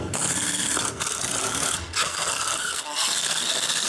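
Woodworking power tools on pressure-treated 2x4 lumber in short back-to-back stretches: a sliding miter saw and a cordless drill driving screws. The noise is loud and steady within each stretch, broken by brief gaps about once a second.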